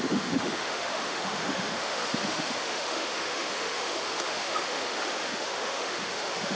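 Steady wind, heard as an even hiss, with low buffeting of the microphone in the first second.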